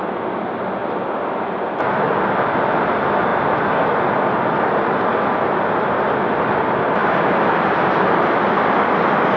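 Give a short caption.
Outdoor waterfront ambience, a steady noisy hiss with indistinct background voices. It changes abruptly several times.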